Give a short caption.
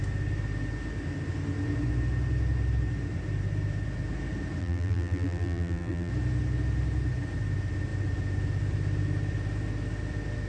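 Engine and road noise heard from inside a LiAZ-5292.65 city bus under way.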